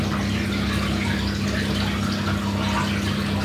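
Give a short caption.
Gorenje SensoCare washing machine with its drum standing still, a steady low electrical hum over running, trickling water, as one part is run on its own during a service-mode test.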